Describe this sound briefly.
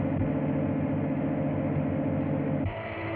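Car engine running at speed in a chase, a steady drone that jumps in pitch and level at each film cut.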